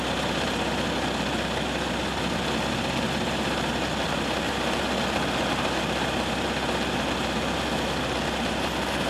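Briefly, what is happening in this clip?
Light aircraft's piston engine and propeller running steadily at low taxi power, heard from inside the cockpit.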